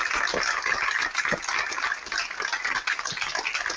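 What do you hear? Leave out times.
Audience applauding.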